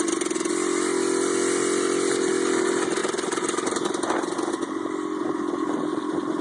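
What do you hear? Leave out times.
ATK dirt bike engine running with an uneven, pulsing beat.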